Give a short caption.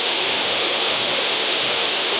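Radio receiver static: a steady hiss from a weak signal that is almost entirely noise.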